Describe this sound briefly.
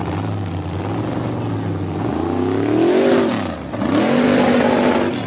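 Lifted mud truck's engine running hard under load.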